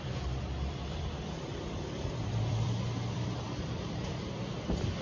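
Steady low rumble of city traffic, with a deeper hum swelling for a second or so around the middle.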